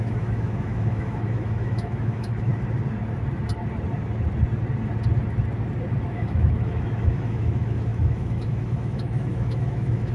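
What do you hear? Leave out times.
Steady low drone of a truck's engine and road noise heard from inside the cab while driving through a road tunnel, with scattered faint clicks.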